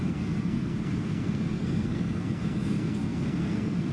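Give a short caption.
Steady low cabin rumble of a Boeing 777-200 taxiing, heard from inside the passenger cabin: engine and airframe noise at taxi power.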